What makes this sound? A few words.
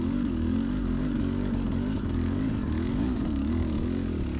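dirt bike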